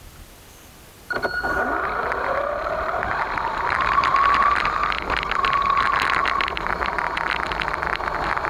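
A 1/10-scale RC monster truck pulling away about a second in, heard from a camera mounted on it: its motor whine rises in pitch as it speeds up, over a dense crackle of its tyres on a dry dirt track.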